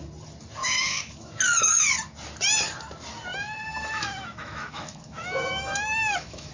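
Newborn Siberian husky puppies crying in a series of high, thin squeals that arch up and down, the loudest a falling squeal about one and a half seconds in, after a brief noisy rustle about half a second in.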